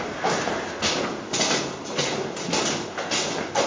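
Shuffling footsteps of a group of recruits walking round in a circle on a hard floor, a scuffing rhythm of about two steps a second.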